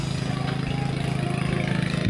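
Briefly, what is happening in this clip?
A small engine running steadily at an even pitch.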